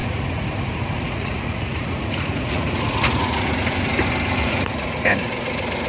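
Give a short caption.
Suzuki Carry's 660cc K6A three-cylinder engine idling steadily.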